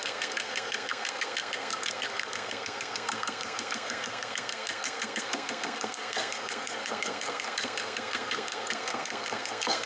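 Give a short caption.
Raw eggs being beaten with a metal utensil in a ceramic bowl.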